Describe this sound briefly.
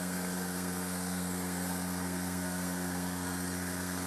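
The 49 hp Yanmar diesel engine of a Cooks AC3649 portable bandsaw mill running steadily.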